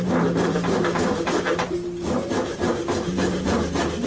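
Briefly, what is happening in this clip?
Hand pruning saw cutting through a thick branch of a jabuticaba bonsai: a fast, rhythmic run of rasping back-and-forth strokes in the wood.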